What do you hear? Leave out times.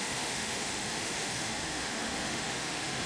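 Jet airliner turbofan engines running with a steady, loud noise.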